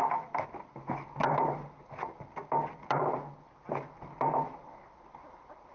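About a dozen irregular knocks and scuffs over four seconds, sharp at times, from close handling right at the microphone.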